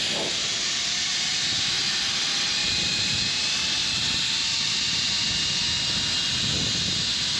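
Zipline trolley running along the steel cable: a steady, loud rushing hiss with a faint whine that slowly rises in pitch.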